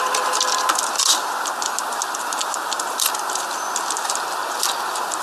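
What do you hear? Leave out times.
Great tits and blue tits pecking at a fat ball in a wire spiral feeder.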